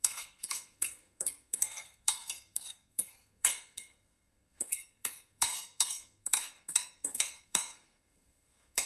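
Metal fork scraping and tapping against the inside of a small bowl in quick strokes, about three a second, with a short pause midway, as beaten egg yolks are scraped out of it.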